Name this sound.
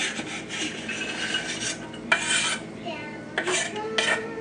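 knife and cutting board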